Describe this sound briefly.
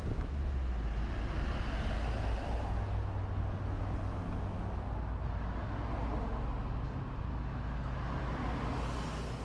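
Heavy diesel tractor-trailer with a flatdeck load of lumber passing close by: deep engine drone and tyre noise.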